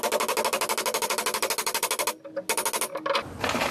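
Hammer tapping on a steel axle yoke held in a bench vise, driving a Spicer U-joint bearing cap into a chromoly axle shaft. The taps come in a very rapid, even run for about two seconds, stop briefly, then a few more follow before they stop.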